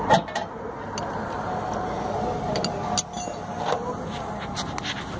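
Scattered sharp metallic clicks and knocks from hand work on a car's rear disc brake caliper, a few of them in turn, over a steady background noise.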